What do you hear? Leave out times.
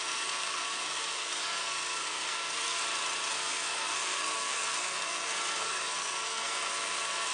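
An engine running steadily, its hum holding one unchanging pitch.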